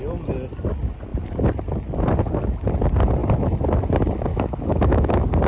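Strong wind buffeting the microphone: a loud, gusting low rumble that grows louder about halfway through.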